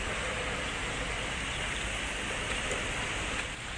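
Steady outdoor background noise: an even hiss with a low rumble underneath and no distinct event.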